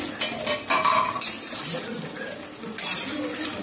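A spatula stirring a pan of simmering soya chunk and potato curry, scraping and clinking against the metal pan with a few sharp knocks, over the curry's faint sizzle.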